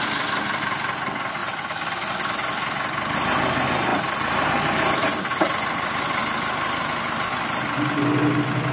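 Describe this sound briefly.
Tractor loader backhoe's engine running steadily as the machine drives and maneuvers.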